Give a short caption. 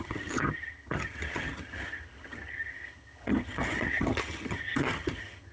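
Handling noise from a cardboard LEGO set box being moved and knocked about: several dull knocks.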